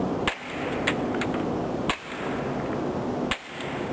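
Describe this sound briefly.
Three suppressed shots from a Walther P22 .22 pistol fired through a wet suppressor, its baffles greased with white lithium grease.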